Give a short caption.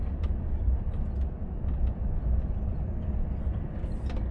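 Steady low rumble of a Volvo FH truck heard from inside its cab while driving: engine and road noise, with occasional light clicks and rattles.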